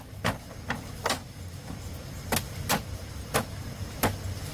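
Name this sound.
bamboo slats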